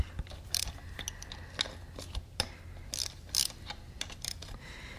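Socket wrench on the front hub nuts, ratcheting in irregular clicks with short bursts of metal scraping.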